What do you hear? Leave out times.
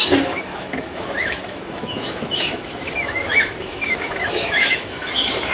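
A pair of cockatiels mating: a run of short, soft squeaky chirps throughout, broken by a few brief wing flutters as the mounted bird keeps its balance.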